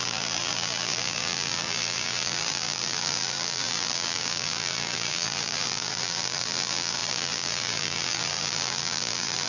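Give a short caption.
Handheld circular saw running steadily and cutting into a heavy wooden timber.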